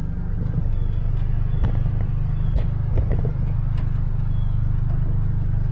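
Suzuki outboard motor running steadily under way, heard as a low rumble from inside the boat's cabin, with a few light knocks.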